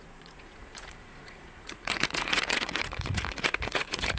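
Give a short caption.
Plastic Skittles candy bag crinkling as it is handled close to the microphone.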